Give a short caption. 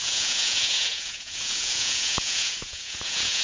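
Skis sliding and scraping over packed snow.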